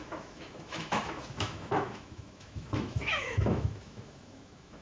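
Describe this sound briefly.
Two Siamese cats fighting on top of a cabinet.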